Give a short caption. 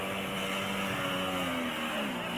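Simson Schwalbe moped's 50 cc two-stroke single-cylinder engine running under load through mud.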